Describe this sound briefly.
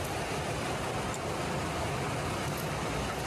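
Loud, steady rushing of a river flowing over rocks, with a few faint clicks.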